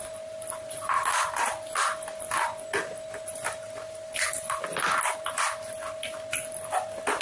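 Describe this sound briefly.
Crispy coating of KFC spicy fried chicken crunching irregularly as it is bitten and chewed, in quick clusters of crunches with short pauses between. A steady thin whine runs underneath.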